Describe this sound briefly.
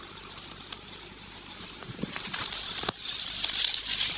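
Dry leaves and brush rustling and crackling.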